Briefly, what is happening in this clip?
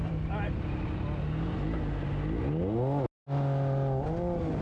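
Sand buggy's engine heard from the cockpit while driving over dunes.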